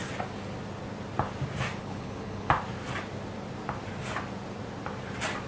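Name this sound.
dough scraper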